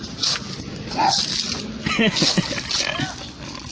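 Small dogs whining and yipping: several short high cries that bend up and down in pitch, bunched in the middle.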